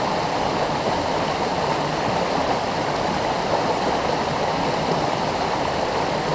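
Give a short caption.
Mountain stream water rushing steadily over a small rocky cascade.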